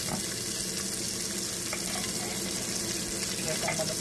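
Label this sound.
sizzling pot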